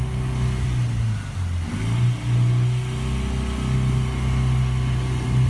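Small outboard motor running steadily, pushing an inflatable dinghy under way. About a second in, its pitch drops for a moment as the throttle eases, then picks back up about one and a half seconds in and holds steady.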